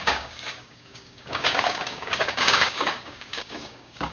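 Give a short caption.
Tidying noises: objects knocked and set down with sharp clacks, and stretches of crackling rustle from cardboard packaging being handled and crushed.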